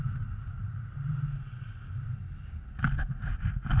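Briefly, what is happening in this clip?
Snowboard sliding and carving over packed snow: a continuous rumbling scrape that swells and fades with the turns, mixed with wind on the microphone.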